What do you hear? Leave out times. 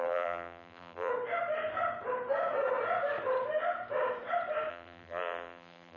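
A dog barking over and over in quick short barks, with brief pauses.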